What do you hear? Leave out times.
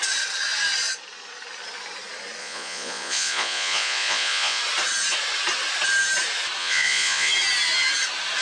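Angle grinder with an abrasive disc grinding a forged steel machete blade: a continuous high, rasping grind of abrasive on metal that shifts abruptly in loudness and tone several times.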